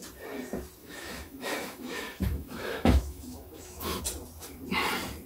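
A man breathing heavily from exertion during a burpee workout. About two and two and a half seconds in come two thuds as his hands and feet hit the concrete floor, dropping him into a plank.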